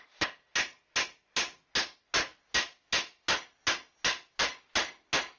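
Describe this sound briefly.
Hammer tapping a new hinge pin into a 1967 Mustang's cast-steel lower door hinge.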